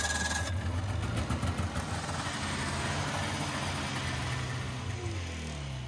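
Vehicle engine running at a steady speed after a sudden start; near the end its pitch falls as it slows down.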